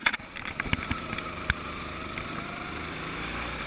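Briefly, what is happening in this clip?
Go-kart engine heard from on board, revving up in repeated rising climbs and falling off between them as the kart goes round the track. Frequent short knocks and rattles run through it.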